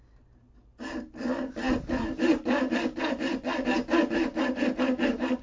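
Bow saw cutting through a wooden board along a curved line in quick, steady back-and-forth strokes. The sawing starts about a second in.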